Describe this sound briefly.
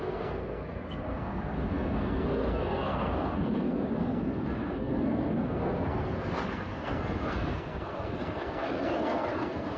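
Jet noise from Blue Angels F/A-18 Super Hornets flying over, a loud, steady rushing sound.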